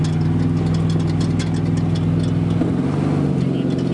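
Twin-turbo LS V8 of a four-seat sand buggy running under way, heard from on board. The steady engine note dips about two and a half seconds in and climbs back near the end, with scattered sharp ticks over it.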